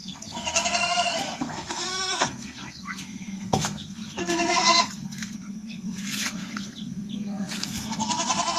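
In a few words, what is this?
goat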